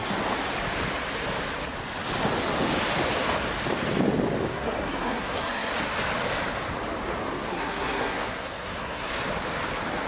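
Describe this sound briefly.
Ocean surf breaking and washing up a sandy beach, with wind buffeting the microphone.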